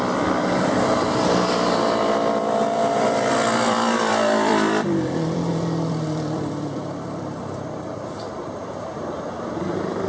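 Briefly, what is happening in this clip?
Jet engines of a Lion Air Boeing 737 running loud as the airliner moves along the runway.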